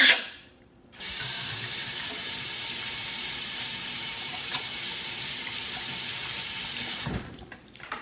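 Kitchen tap running into a sink: a steady hiss of water that starts suddenly about a second in and cuts off about six seconds later, as hands are rinsed after washing.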